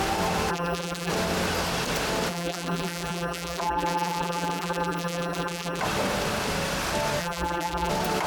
from/behind window, Mladinska, Maribor, Slovenia - rain in april, chocolate